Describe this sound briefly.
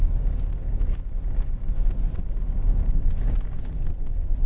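Scania OmniLink articulated bus heard from inside the passenger cabin while driving: a steady low engine drone with road rumble, and small knocks and rattles from the body throughout.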